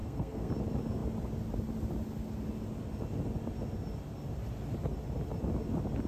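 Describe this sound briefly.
Tow boat's engine running steadily at speed, with a faint hum that comes and goes, under heavy wind buffeting on the microphone and the rush of the wake.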